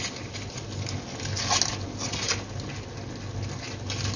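Gold foil wrapper of a Maggi stock cube crinkling as it is unwrapped by hand, in a few short, scattered rustles.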